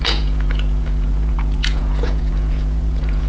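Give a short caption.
Biting and chewing a soft filled bread bun: small mouth clicks scattered throughout.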